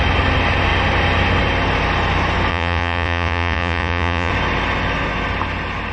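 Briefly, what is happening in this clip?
Case IH Magnum tractor engine running steadily under load while pulling a nine-furrow plough through the field, with a deep steady hum.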